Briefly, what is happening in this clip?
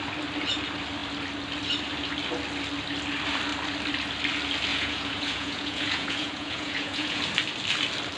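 Water pouring from a garden hose, splashing onto a person and the puddled ground in a steady rush.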